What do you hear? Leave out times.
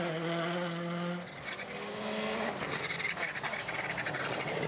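Rally cars on a gravel stage, one after another, their engines revving hard through the gears, pitch climbing and dropping at each shift as they pass.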